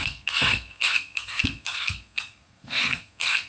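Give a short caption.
A knife slicing through green papaya on a wooden board, faint against a low hum.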